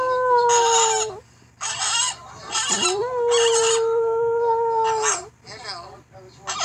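A dog howling in three long, steady notes, along with short, thin crowing and clucking from a rooster video played on a phone speaker.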